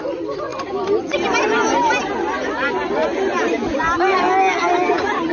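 A crowd of schoolchildren chattering, many voices overlapping, swelling louder about a second in.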